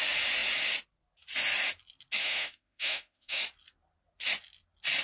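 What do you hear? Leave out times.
A sharp click as the plastic cap comes off an aerosol spray can.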